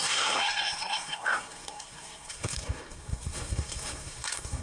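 A single shot from a Swiss K31 straight-pull rifle (7.5×55mm Swiss), a sharp crack that fades over about half a second, with a ringing tone trailing off over about two and a half seconds. A couple of sharp clicks come near the end.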